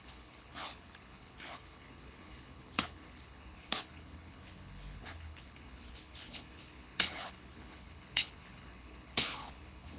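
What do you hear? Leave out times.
Metal spatula scraping and clacking against a large metal wok while stir-frying noodles and vegetables.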